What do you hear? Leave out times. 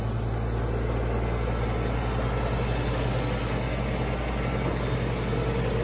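Kubota BX2822A sub-compact tractor running steadily as it drives past clearing snow with its front-mounted snowblower. The engine hum swells and eases several times as the tractor moves.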